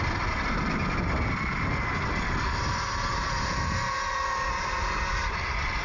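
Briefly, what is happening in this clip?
Electric dirt bike motor whining as it is ridden, its pitch rising and falling with the throttle, over the low rumble of wind on the microphone.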